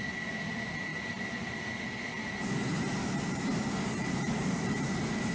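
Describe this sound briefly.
F-16 fighter jet's engine running on the ground at idle: a steady high whine over a rushing noise, the sound changing abruptly several times.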